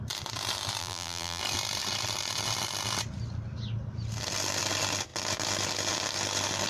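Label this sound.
welder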